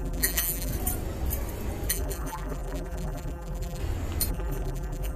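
Light metallic clinks of oxidised silver dangling earrings as they are handled and held up, their hanging parts knocking together: a handful of scattered faint ticks over a low steady hum.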